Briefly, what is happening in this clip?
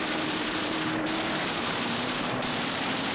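Piston-engine propeller aircraft in flight.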